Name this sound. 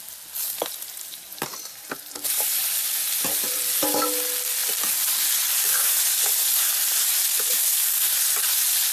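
frying food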